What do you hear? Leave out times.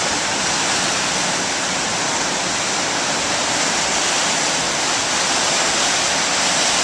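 Ocean surf washing and breaking in the shallows: a steady hiss of foaming water.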